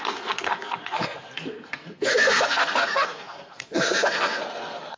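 A man laughing in several bouts: quick pulsing laughter for the first two seconds, then louder laughter breaking in suddenly about two seconds in and again about four seconds in.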